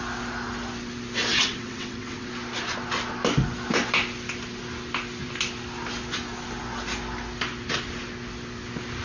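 Gloved hand wiping a cloth over a painted fiberglass truck cap: scattered short rustles and clicks, with a sharper knock about three and a half seconds in. A steady low hum runs underneath.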